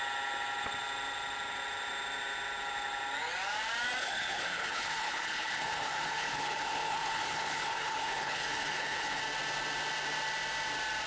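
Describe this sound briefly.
Electric RC helicopter's motor and gear train whining as the rotors spin.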